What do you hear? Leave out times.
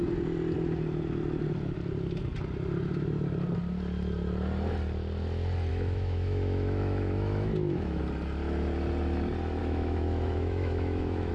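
Pit bike engine running under way, its pitch rising and falling as the throttle is opened and backed off again and again.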